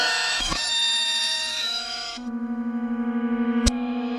Sound effects > Objects / House appliances
A collection of sounds made banging and scratching a broken violin